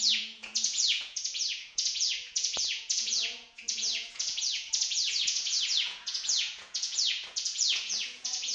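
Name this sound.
songbird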